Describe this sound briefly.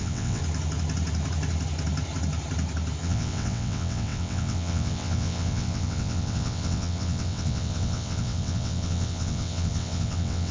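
Harley-Davidson V-twin motorcycle engine idling at a very low speed, about 647 rpm, the idle set through its ThunderMax fuel-injection module.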